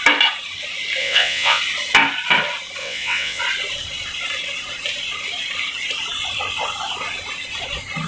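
A slotted metal spoon clinks against a kadhai several times in the first three seconds as chopped tomatoes go into the frying onion-chilli masala. Then there is a steady sizzle as the tomatoes fry in the hot oil.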